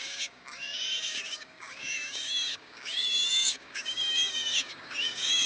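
Piglets squealing: a run of high-pitched squeals, each under a second long, coming about once a second.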